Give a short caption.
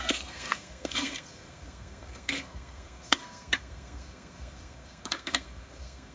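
Metal spatula scraping and clinking against a steel wok while stirring beef in a thick sauce, in irregular strokes.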